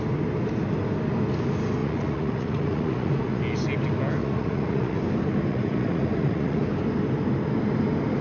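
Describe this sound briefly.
Steady low cabin roar inside an Airbus A220-100, the noise of airflow and its two Pratt & Whitney PW1524G engines, at an even level.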